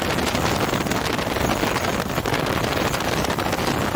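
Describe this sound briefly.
Hirth F33 single-cylinder two-stroke engine of a MiniMax ultralight running steadily while the plane taxis on grass, heard from the open cockpit with wind on the microphone.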